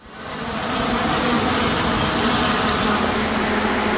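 Honeybees buzzing: a steady hum that fades in over the first second and holds.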